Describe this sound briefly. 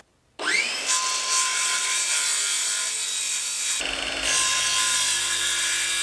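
Power tools working framing lumber in several short clips that start and stop abruptly: a saw cutting through a wooden post and a drill/driver running screws into a 4x4 beam.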